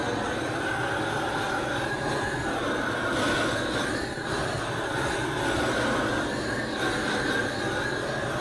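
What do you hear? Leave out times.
Handheld propane searing torch running: a loud, steady roar of the flame as it sears barbecue-sauced pork.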